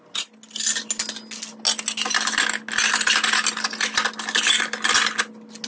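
Toy stainless-steel pots, lids and utensils clinking and clattering against each other and the plastic bin as they are packed in, with many quick metal knocks.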